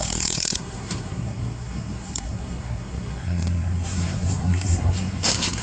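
Wind rumbling on the microphone, stronger in the second half, with a few faint clicks and a sharper knock near the end.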